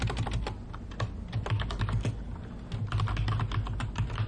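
Computer keyboard keys clicking in an irregular run of keystrokes as a short command is typed.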